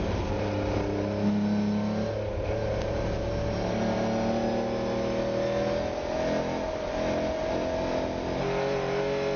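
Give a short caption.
Austin-Healey 3000's straight-six engine heard onboard at racing speed, holding a steady note on the straight.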